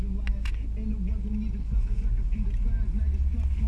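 Steady low rumble inside a car cabin, with two sharp clicks about half a second in.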